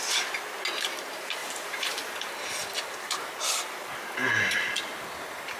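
Metal spoon clinking and scraping against a metal bowl during eating, in light, irregular taps about every half second.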